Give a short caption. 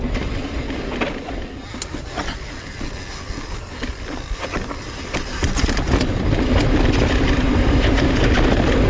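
Polygon Siskiu N7 full-suspension mountain bike riding a dirt trail: tyre roar on the dirt and bike rattle, with wind rushing over the handlebar-mounted microphone.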